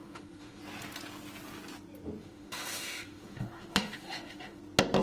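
Baking paper rustling as it is peeled off a cake, then ceramic plates knocking and clinking against each other and a wooden board as the cake is flipped between two plates, the sharpest clatter near the end. A steady low hum runs underneath.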